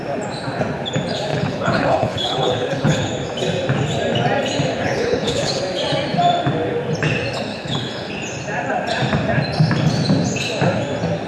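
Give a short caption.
Basketball game in a gym: the ball bouncing on the hardwood court and players' voices calling out, with the echo of a large hall.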